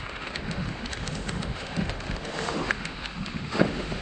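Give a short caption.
Wind buffeting the microphone in an open boat, with scattered sharp clicks and knocks.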